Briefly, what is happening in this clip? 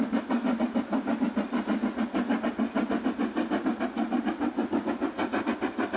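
Steam locomotive hauling a passenger train.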